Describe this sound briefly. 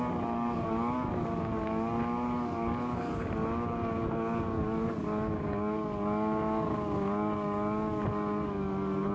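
Motorcycle engine running steadily at high revs, its pitch wavering up and down a little with the throttle, over a rushing road noise.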